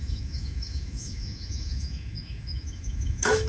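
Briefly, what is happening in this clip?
Compound bow shot.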